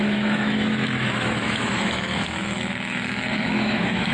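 Pure stock dirt-track race cars running past in a group at speed, their engines droning steadily over tyre and track noise, as the heat ends under the checkered flag.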